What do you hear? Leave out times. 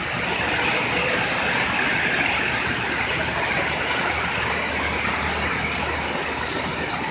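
Steady hiss of building ventilation with a low hum underneath.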